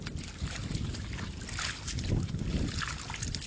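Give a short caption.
Wind buffeting the microphone in an uneven low rumble, with scattered small wet clicks and squelches as hands work through soft mud.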